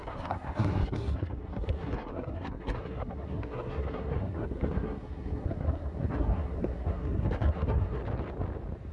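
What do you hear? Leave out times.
Wind buffeting the microphone on a ferry's open car deck: a loud, low rumbling rush that swells and eases in gusts.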